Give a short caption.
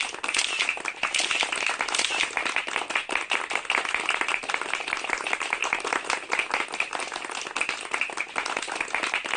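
A crowd clapping: a long round of applause, steady and dense throughout.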